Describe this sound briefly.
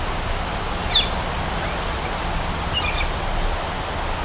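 Wind blowing through leaves as a steady rustling hiss.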